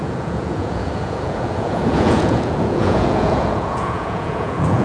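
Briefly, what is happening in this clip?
Train running, heard from inside the passenger car.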